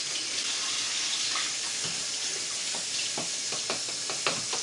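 Water running from a kitchen tap, a steady rush, with a scatter of light clicks and taps in the second half.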